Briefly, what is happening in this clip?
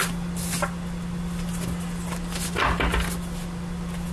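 Tarot deck being shuffled by hand: runs of rapid card clicks broken by short pauses, over a steady low hum.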